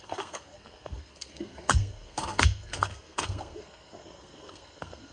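Small camp axe splitting kindling on a wooden chopping block: a series of sharp wooden knocks and clacks as the blade bites and the split pieces fall. The strongest strikes come about two seconds in, with a quick cluster just after and a few lighter taps around them.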